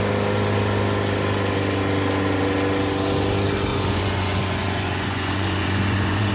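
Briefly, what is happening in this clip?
Unmuffled car-type engine mounted on the stern of a long-tail river boat, running steadily under way.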